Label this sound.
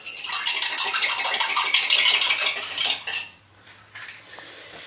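spoon in glass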